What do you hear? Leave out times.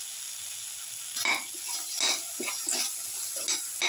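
Sliced okra with garlic frying in a metal pan, sizzling steadily.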